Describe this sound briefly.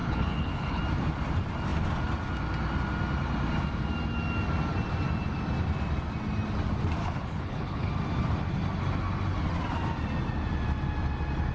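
Inside a 2002 Gillig Advantage transit bus under way: the Cummins ISC diesel engine and Voith transmission run with a steady low rumble. Over it sits a whine that rises and falls in pitch as the bus speeds up and slows.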